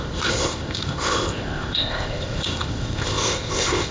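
Close-up eating sounds: chewing and mouth noises, with a few sharp clicks of a metal fork against a ceramic plate.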